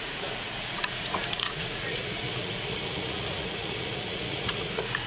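A utensil stirring a pot on a gas stove, giving a few light clicks against the pot over a steady rushing background noise.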